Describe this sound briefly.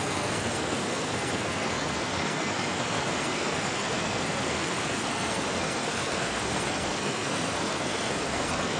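Garrett GTCP85 gas-turbine auxiliary power unit running steadily under electrical load, its alternator lighting a bank of bulbs: an even rush of turbine noise with a faint high whine through it.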